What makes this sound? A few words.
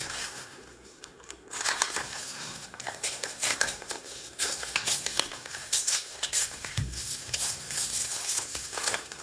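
paper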